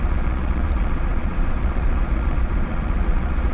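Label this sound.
tractor engine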